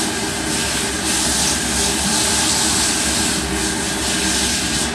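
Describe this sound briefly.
Water running steadily from a hand-held shower hose in a tiled bathroom as a dog is hosed down.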